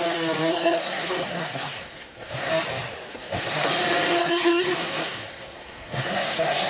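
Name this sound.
chainsaw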